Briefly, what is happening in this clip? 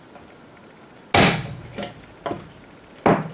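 Small hammer tapping nails into the wooden rim of a bodhran frame, fixing the wet, stretched goatskin head.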